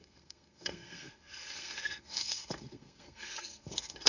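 Gloved hand turning a freshly fitted part inside a TH350 automatic transmission case to check that it turns smoothly. It gives soft scraping and rubbing of glove on metal, with a light click about a second in and another near the end.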